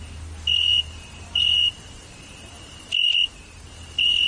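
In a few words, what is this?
cricket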